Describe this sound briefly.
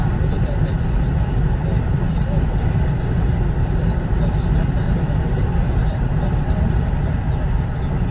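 Steady road and drivetrain noise heard inside a car's cabin at highway speed, a constant low rumble with tyre hiss. Indistinct voices sit low underneath it, too muffled to make out.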